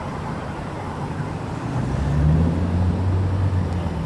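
Car engine and road noise heard from inside the cabin while driving: a steady low hum that grows louder and a little higher about halfway through, as the car picks up speed.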